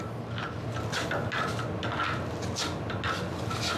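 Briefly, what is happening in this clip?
A broad filling knife scraping and spreading wet filler across a plasterboard ceiling in repeated, irregular strokes while a coat of filler is laid over a repaired paper-tape joint. Some strokes carry a thin squeak from the blade.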